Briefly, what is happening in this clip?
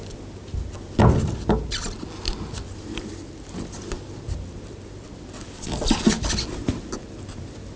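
Plastic trim tool prying and scraping under chrome emblem letters held on with double-sided tape, giving a few scattered sharp clicks and knocks.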